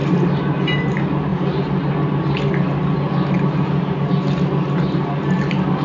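Hands mixing and squeezing rice with curry on ceramic plates: soft wet squishing with a few faint clicks against the plate, over a steady low hum.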